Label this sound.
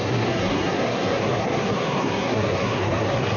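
waterfall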